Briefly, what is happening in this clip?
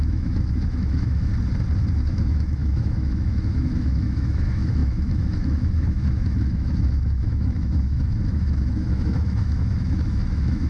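Honda CB500X parallel-twin motorcycle cruising at a steady highway speed of about 80–90 km/h, heard from the handlebars as a loud, steady low rumble of engine and wind.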